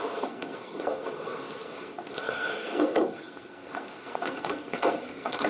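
Scattered clicks and knocks of hands working on a stopped vintage motorcycle, with no engine running.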